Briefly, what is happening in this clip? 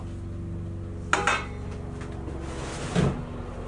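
Kitchen clatter: a few sharp knocks and clanks.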